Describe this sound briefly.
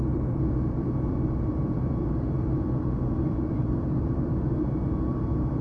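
Steady cabin drone of a Boeing 737 MAX in flight, heard from a window seat over the wing, with a faint steady high whine from its CFM LEAP-1B turbofan engines.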